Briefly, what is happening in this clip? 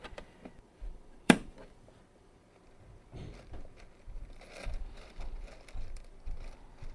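Hands seating a plant's net pot in a plastic container lid and pressing clay pebbles around the stem: light rustling, rattling and small knocks.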